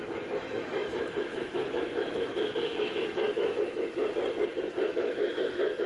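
Lionel O-scale model steam locomotive running along the layout track, a steady mechanical rumble of motor and wheels with a quick, even pulse, growing a little louder as it comes close.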